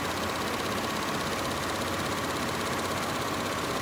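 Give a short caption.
34-head Yonthin computerised embroidery machine running, its many needle heads stitching together in a steady, rapid mechanical clatter.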